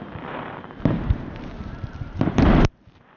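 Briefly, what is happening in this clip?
Aerial fireworks display.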